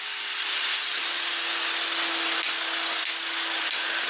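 Level crossing barrier mechanism raising the barriers: a steady motor hum, with several sharp clicks in the second half. The crossing is reopening to road traffic.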